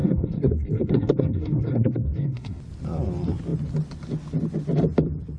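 Wind rumbling on the camera microphone, with scattered sharp clicks and rustles as a small lingcod is handled in gloved hands.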